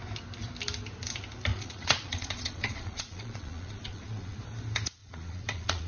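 Whole spices (cinnamon, cloves, cardamom and bay leaves) crackling and popping in hot oil in a pan as the tempering fries, with irregular sharp pops over a low steady hum. A wooden spatula stirs them.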